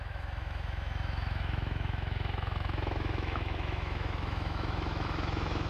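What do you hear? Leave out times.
AH-64D Apache Longbow attack helicopter flying low and close: the rapid, steady beat of its rotor blades over the hum of its engines.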